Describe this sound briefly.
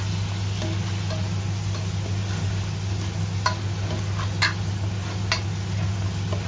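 Tomato and onion masala sizzling in oil in a nonstick pan as a spatula stirs it.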